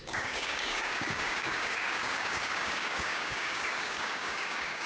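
Audience applauding, starting about a third of a second in and going on steadily.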